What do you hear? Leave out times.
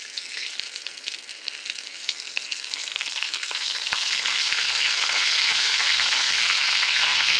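Flour-coated chicken pieces frying in hot grease in a skillet.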